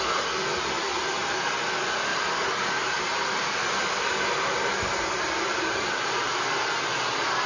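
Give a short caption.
Corded stick vacuum cleaner running steadily on a tiled floor, a constant even hiss with a faint high whine.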